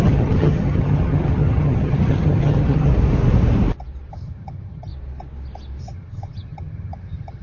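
Loud rushing wind and road noise in a moving car, cutting off suddenly about four seconds in. Then a quiet low engine hum with a car turn signal ticking evenly, about three ticks a second.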